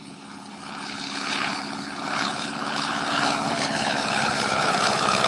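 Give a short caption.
Savage Outback light-sport plane's 180 hp Titan four-cylinder fuel-injected engine and propeller in a low flyby.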